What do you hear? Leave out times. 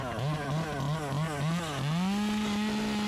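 Small two-stroke chainsaw revved in a few quick blips.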